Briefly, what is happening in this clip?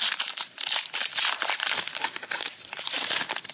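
Foil wrapper of a Pokémon trading card booster pack being torn open and crinkled by hand.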